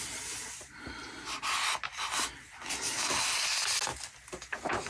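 Pages of a paper instruction booklet rustling and rubbing faintly as they are turned and smoothed flat by hand, with a few light ticks near the end.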